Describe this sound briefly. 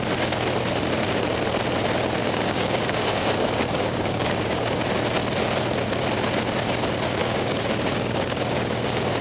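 Motorcycle engine running steadily at cruising speed, heard from on board, with wind rushing over the microphone.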